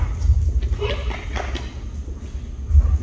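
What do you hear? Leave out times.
Footsteps of a person in boots and a large dog walking together across a bare concrete floor, a light run of steps over a steady low hum.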